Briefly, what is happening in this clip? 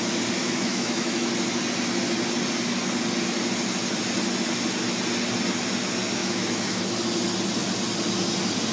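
Steady, loud industrial machine noise at an overlay-welding setup.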